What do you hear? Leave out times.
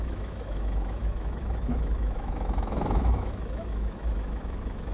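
Toyota Fortuner SUV driving over a rough off-road track: steady low engine and running rumble.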